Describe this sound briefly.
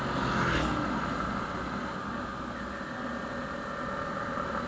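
Motorcycle engine running at a steady cruise with wind and road noise.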